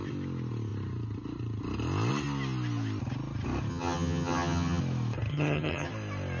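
Motorcycle engine running at idle, with its pitch swinging up and down as it is revved, about two seconds in and again around four and a half to five and a half seconds in.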